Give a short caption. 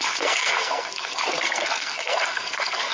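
River water splashing and trickling as a person swims and wades through a shallow river, coming in several louder surges.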